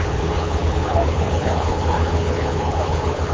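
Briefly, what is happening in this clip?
Speedboat engine running at a steady cruise, a continuous low drone, with water rushing past the hull.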